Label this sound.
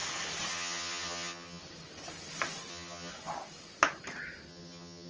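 sizzling pan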